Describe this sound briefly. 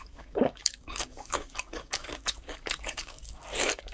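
Close-up biting and chewing of braised donkey intestine, a run of short mouth clicks broken by a few louder bites.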